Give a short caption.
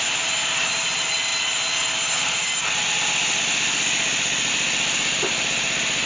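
Large vertical bandsaw running and cutting lengthwise through a teak log, a steady whine of blade and machine over the rasp of the cut. Its tone shifts a couple of times as the log is pushed through.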